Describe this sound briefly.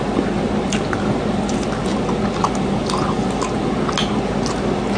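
A person chewing and biting a soft tortilla breakfast wrap close to the microphone: faint wet mouth clicks and smacks, a few of them sharper, over a faint steady hum.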